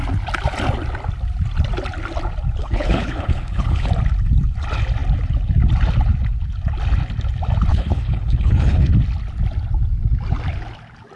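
Feet wading through shallow water, making irregular sloshing splashes, with wind rumbling on the microphone. The sloshing eases off near the end.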